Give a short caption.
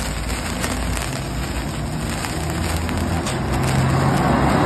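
Handheld sparklers fizzing and crackling.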